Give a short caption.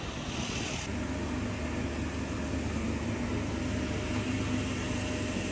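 Steady low drone of a running machine.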